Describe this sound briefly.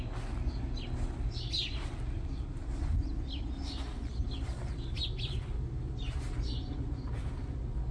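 Wild birds chirping.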